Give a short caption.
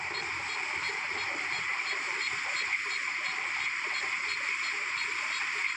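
Kubota DC105X combine harvester running while it harvests rice: a steady high whir and hiss with a few thin whining tones, growing gradually louder as the machine comes closer.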